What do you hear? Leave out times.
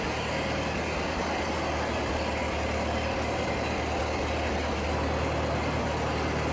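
Massey Harris tractor engine running steadily as the tractor drives out and away.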